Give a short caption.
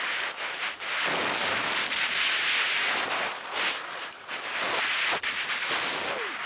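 Skis scraping and hissing over hard-packed piste snow on a fast downhill run, mixed with wind rushing over the camera microphone.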